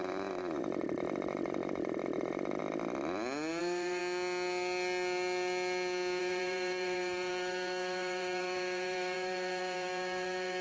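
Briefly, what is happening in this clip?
Modified K&B .61 two-stroke glow-fuel model airplane engine on its test run after an overhaul, running at high speed on a test stand.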